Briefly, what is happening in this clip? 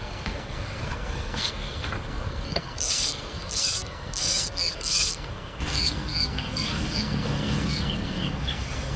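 Fly reel buzzing in four short pulls as line is stripped off it, with birds chirping in the background.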